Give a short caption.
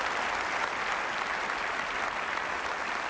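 A large audience applauding.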